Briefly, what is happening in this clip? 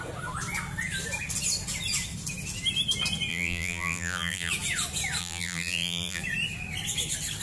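Several caged white-rumped shamas (murai batu) singing together: a dense, unbroken stream of quick rising and falling whistled phrases mixed with sharp high chips.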